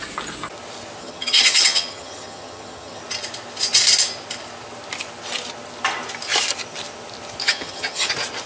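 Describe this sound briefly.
Loose steel bolts, nuts and washers clinking and rattling against each other and the smoker's thin steel cart frame as the hardware is picked up and fitted by hand, in short scattered clusters of clicks.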